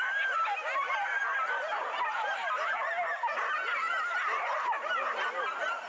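A pack of hunting dogs yelping and barking together, many high voices overlapping without a break.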